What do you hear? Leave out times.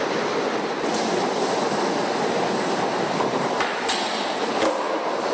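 Skateboard wheels rolling across a skatepark floor: a steady, loud rumble with several sharp clacks at uneven intervals.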